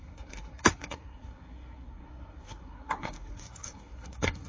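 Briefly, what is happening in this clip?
A few sharp clicks and knocks from the rear cabin's fittings being handled.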